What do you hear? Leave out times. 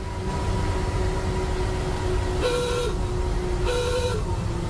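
A 1948 Ford F5 bus running down the road, its engine and drivetrain a steady rumble with a faint whine.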